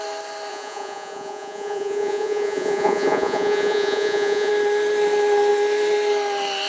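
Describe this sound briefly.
John Deere 1025R compact tractor's three-cylinder diesel engine running steadily while it drives an offset flail mower through tall grass: an even-pitched drone from engine and mower rotor.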